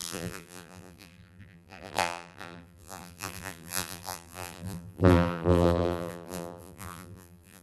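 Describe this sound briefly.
Small plastic slime tubs handled and opened, giving sharp clicks and crinkles.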